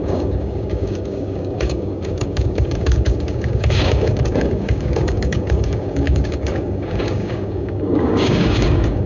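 Typing on an Apple MacBook laptop keyboard: irregular soft key clicks, with one sharper, louder click about one and a half seconds in. Near the end a louder noise lasts about a second.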